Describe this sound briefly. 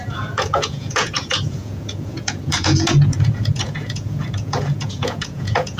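Hand screwdriver driving screws into a wooden baby cot frame: a run of small, irregular clicks and ticks as the bit turns the screws in.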